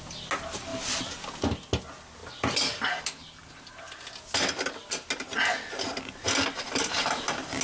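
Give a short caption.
Manual PEX expansion tool (ProPEX-style hand expander) being handled and worked.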